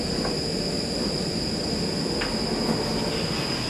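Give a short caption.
2009 SMW machine-room-less traction elevator: a button click.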